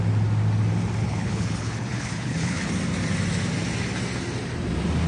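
A vehicle engine running close by: a low, steady hum whose pitch shifts down and up a few times.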